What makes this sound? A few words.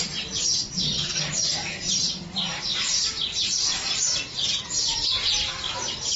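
bird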